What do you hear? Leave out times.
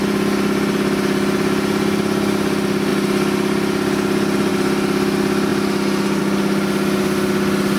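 Outrigger boat's engine running steadily under way, a constant low hum with no change in speed.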